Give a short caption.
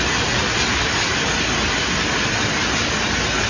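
Folder-gluer machine running: steady, even mechanical noise from its belts and rollers carrying cardboard blanks.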